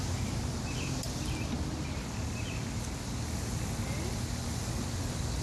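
Scissor jack being hand-cranked to lift a car, with one sharp metal clink about a second in. A low steady rumble and small birds chirping sit underneath.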